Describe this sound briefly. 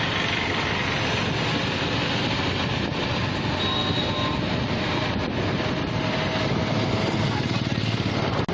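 Steady vehicle and road noise: an engine running while moving along a road.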